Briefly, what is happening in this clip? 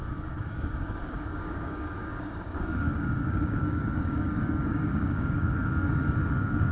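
Yamaha R15 V3's 155 cc single-cylinder engine running as the motorcycle is ridden at speed, growing gradually louder.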